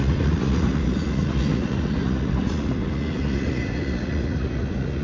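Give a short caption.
Double-stack intermodal well cars of a freight train rolling past at close range: a loud, steady rumble and clatter of steel wheels on rail, with short faint wheel squeals now and then.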